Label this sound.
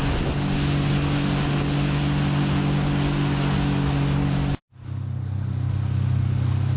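boat engine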